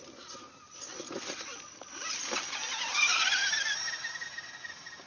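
Electric drive motor and gearbox of a small RC scale rock crawler whining as it climbs rock. The whine rises in pitch about two and a half seconds in and then holds, with scattered knocks of tyres and chassis against the rock.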